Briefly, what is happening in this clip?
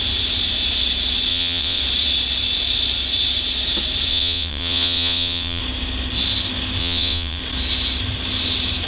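Motorboat engine running steadily under way: a deep, even drone with a steady high whine over it, mixed with the rushing wash of the boat's wake.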